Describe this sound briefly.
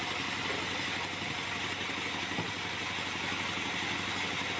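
Band sawmill running steadily as acacia wood is fed past its blade and sawn into boards; its drive engine keeps an even, unbroken note with no change in speed.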